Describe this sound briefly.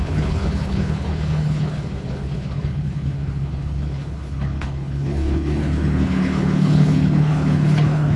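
An engine running steadily with a low hum.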